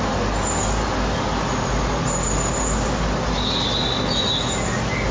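Steady faint background noise with a few short, high bird chirps scattered through it.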